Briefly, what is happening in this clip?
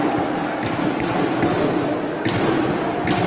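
Repeated sharp hits of badminton rackets on the shuttlecock, echoing in a large sports hall, over a steady murmur of voices.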